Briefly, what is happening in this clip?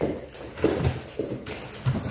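A Cairn Terrier's claws clicking and scrabbling on a hardwood floor as it runs after a ball, in quick irregular runs with short pauses.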